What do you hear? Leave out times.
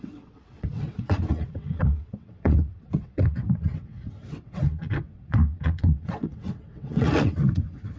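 Cardboard packaging being handled and opened on a wooden tabletop: rubbing, scraping and light knocks and taps.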